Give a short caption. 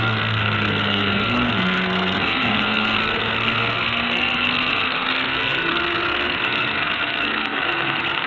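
Lola T496 racing car's engine heard close up from on board, running hard up a winding hill climb. The revs repeatedly climb and fall back as it accelerates, shifts and slows for bends, over steady wind and road rush.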